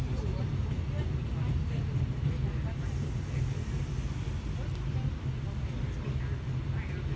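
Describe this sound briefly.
Steady low rumble of a passenger train heard from inside the carriage, with indistinct voices in the background.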